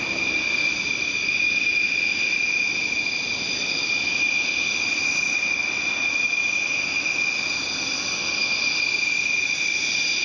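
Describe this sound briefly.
Dassault Rafale's twin Snecma M88 turbofans whining at taxi power as the jet rolls toward the listener.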